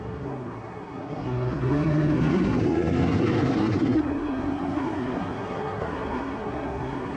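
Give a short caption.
Highway traffic passing.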